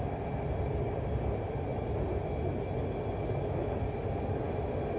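Inside a moving Lahore Orange Line metro car: the steady running rumble of the train on its track, with a faint, steady high hum above it.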